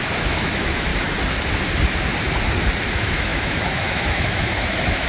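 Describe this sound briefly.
Shallow river water running steadily over flat rock slabs, with an uneven low rumble of wind on the microphone underneath.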